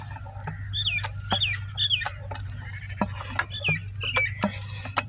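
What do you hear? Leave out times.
Birds calling with short, curved chirping calls repeated through, over a low steady hum. Several sharp clicks sound among them.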